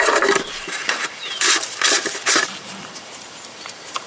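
Plastic oil-filter housing cap on a VW 1.9 TDI engine being screwed on by hand: a few light clicks and rattles, a sharp click about a second in, then two short scraping rubs of plastic on plastic.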